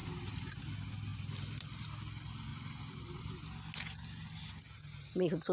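Steady high-pitched insect chorus that runs without a break, with a person's voice briefly near the end.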